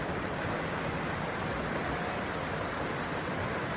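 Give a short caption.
Tiered waterfall cascading into a pool: a steady, even rush of falling water.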